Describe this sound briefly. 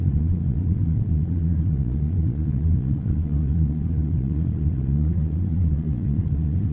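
Boeing 737-800 cabin noise on approach: a steady low rumble of its CFM56-7B turbofan engines and the airflow past the fuselage, heard beside the wing.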